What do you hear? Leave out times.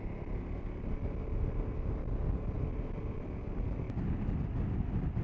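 KTM motorcycle running at steady cruising speed, its engine noise mixed with road and wind noise, heard from a camera mounted on the bike.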